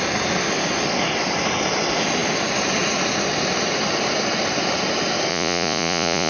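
Hose-fed gas torch burning with a steady hiss, its flame held on an aluminum soda can to heat it for overhead brazing.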